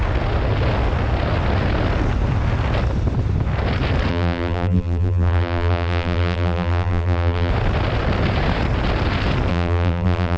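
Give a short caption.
Loud, steady wind rumble on a GoPro's microphone while riding a motorcycle, with no clear engine note standing out.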